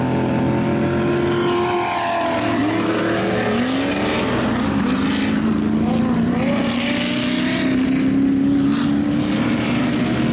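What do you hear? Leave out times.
Ultra4 off-road racing buggies' engines revving hard as they climb over a rock obstacle, the pitch rising and falling again and again.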